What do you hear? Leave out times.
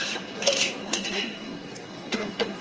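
A metal spoon scraping and clinking against a bowl of rice as food is scooped up.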